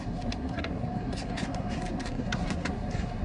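Aluminium foil wrapper crinkling in many short crackles as a burrito is handled and rewrapped, over a steady low hum with a faint steady tone from the car.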